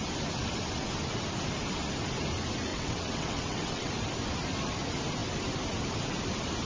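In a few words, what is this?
surf machine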